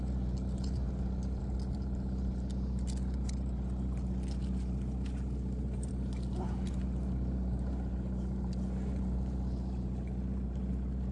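Boat motor running with a steady low drone at trolling speed, with scattered light clicks from fishing tackle (a snap and flasher) being handled.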